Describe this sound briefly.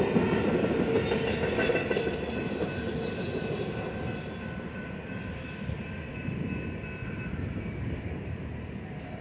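The rear of a BNSF double-stack intermodal freight train rolling past on the rails, its wheel and car noise fading steadily as the train moves away.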